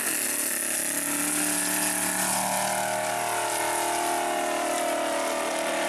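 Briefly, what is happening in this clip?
Off-road racing car engine running hard at high revs.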